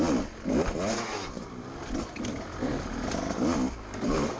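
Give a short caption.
GasGas enduro motorcycle engine heard from the rider's seat, revving up and dropping back over and over as the throttle is worked.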